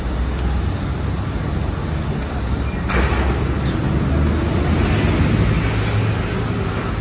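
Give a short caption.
Street traffic running past, dominated by a heavy vehicle's low engine hum.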